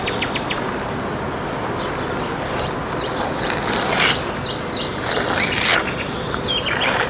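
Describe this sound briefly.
Countryside ambience: birds chirping on and off over a steady background hiss.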